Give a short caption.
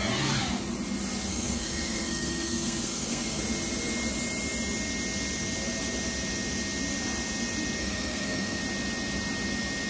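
CNC machining centre cutting an aluminium extrusion.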